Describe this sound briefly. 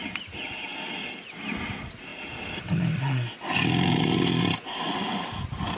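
Tigers snarling and roaring while fighting, in repeated loud bursts between quieter stretches.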